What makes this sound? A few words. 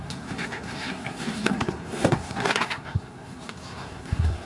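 magazine pages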